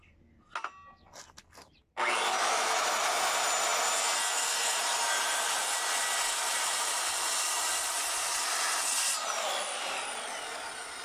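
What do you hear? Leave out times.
Handheld electric circular saw making repeated cuts into a wooden stair stringer.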